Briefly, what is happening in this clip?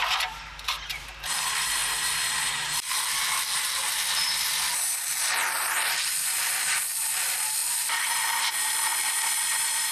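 Angle grinder cutting through a steel motorcycle mudguard, a high whine that shifts in pitch as the disc bites.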